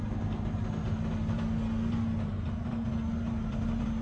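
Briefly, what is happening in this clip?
Semi truck's diesel engine running steadily at low speed while manoeuvring.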